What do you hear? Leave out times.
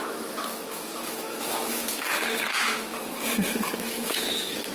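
Beagle puppy playing with a fabric toy on a concrete floor: scattered faint rustles, taps and clicks.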